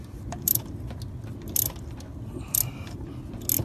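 Hand ratchet wrench clicking in short strokes as an old spark plug is unscrewed, four brief clicks about a second apart.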